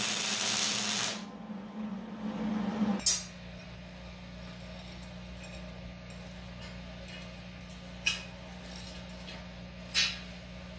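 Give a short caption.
MIG welding steel.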